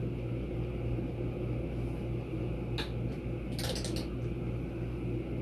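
Corbett Lighting Calcutta ceiling fan running steadily on a capacitor speed, a quiet, even low hum. A few short, sharp clicks come about two and a half seconds in, a quick cluster about three and a half seconds in, and one more near the end.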